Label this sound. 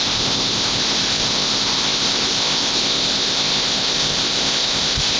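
ocean surf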